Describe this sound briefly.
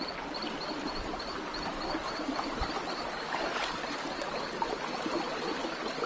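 Stream water running steadily over rocks.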